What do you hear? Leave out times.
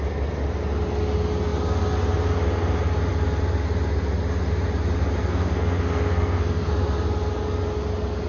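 Kubota Dynamax REVO combine harvester's diesel engine and cutting machinery running steadily while it harvests rice, a constant low drone.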